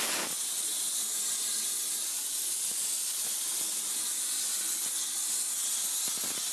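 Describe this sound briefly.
CNC plasma torch cutting 1/4-inch mild steel: a loud, steady hiss of the plasma arc.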